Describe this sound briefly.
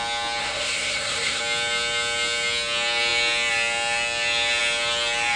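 Andis GTX-EXO cordless hair trimmer running with its blade free, a steady even buzz.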